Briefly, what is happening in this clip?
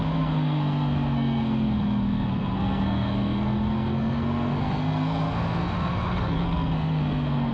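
Modified race cars running laps on a short oval, their engines loud throughout.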